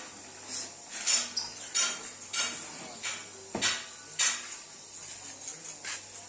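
Irregular metallic clinks and taps of hand tools and bolts on a steel drilling-rig frame being unbolted, the loudest knock about three and a half seconds in.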